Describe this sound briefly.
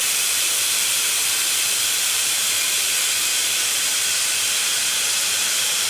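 ESAB Hybrio hybrid laser-arc welding head running a girth weld on a steel pipe: the welding arc gives a steady, even hiss with no breaks.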